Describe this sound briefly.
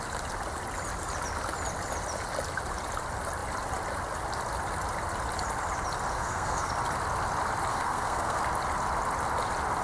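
Steady rushing noise of running water, with faint scattered crisp ticks of a Eurasian beaver gnawing on a twig.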